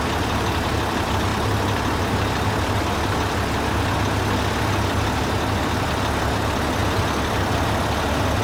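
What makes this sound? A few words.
diesel engine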